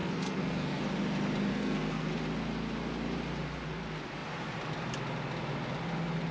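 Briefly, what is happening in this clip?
Cars driving at highway speed: a steady engine drone under wind and road noise.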